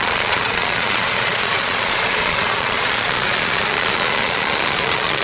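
Farmtrac 60 tractor's diesel engine running steadily under load as it pulls a seeding and disc implement through tilled soil.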